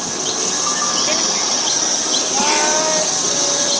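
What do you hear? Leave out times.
Outdoor ambience carried by a steady, high-pitched insect drone.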